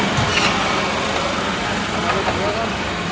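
Electric meat band saw running with a steady hum and hiss.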